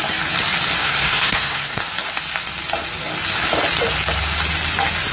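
Onions, green chillies and curry leaves sizzling in hot oil in a kadai, stirred with a wooden spatula. A couple of sharp clicks come about a second and a half and one and a half seconds in.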